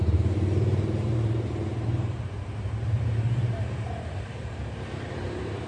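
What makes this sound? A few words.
traffic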